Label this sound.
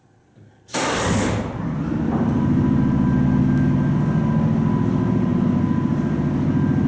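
elevator motor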